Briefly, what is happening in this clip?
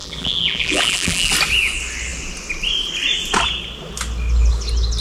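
A songbird singing a quick series of chirps and warbles.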